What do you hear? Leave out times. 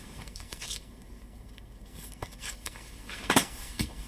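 Foil trading card pack wrappers being torn open and crinkled, with cards handled: faint, scattered rustles and clicks.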